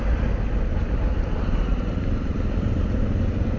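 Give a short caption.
Motorcycle being ridden at steady speed: the engine runs under a heavy wind rumble on the microphone, with a faint engine tone that drifts slowly up and down in pitch.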